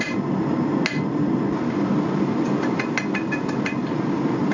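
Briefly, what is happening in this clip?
Hand hammer striking a red-hot W1 drill rod on a steel anvil, drawing out its tip, each blow ringing.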